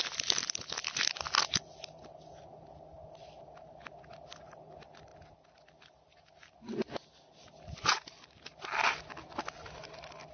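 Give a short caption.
Modeling clay worked by hands: sticky crackling and tearing noises as the clay is pulled and pressed.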